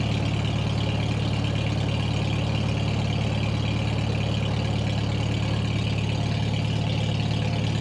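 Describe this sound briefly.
Farmall H tractor's four-cylinder gasoline engine idling steadily.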